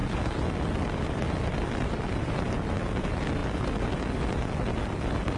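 Fireworks going off close by in a dense, continuous barrage of crackling and rumbling, with no single bang standing out.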